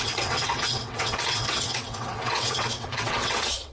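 Ice cubes clattering and clinking into a glass mason jar, a rapid run of clinks that stops suddenly near the end.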